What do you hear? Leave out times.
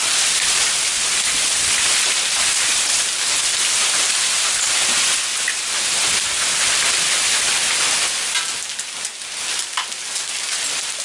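Heavy thunderstorm rain pouring steadily: a dense hiss with scattered little drop ticks close by.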